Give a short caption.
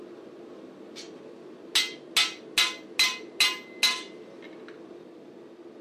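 Hand hammer striking the red-hot end of a flat steel bar on an anvil to upset it for a lap joint.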